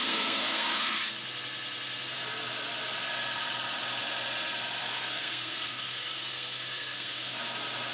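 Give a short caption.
Belt grinder running while a hardened steel knife blade is ground against the belt.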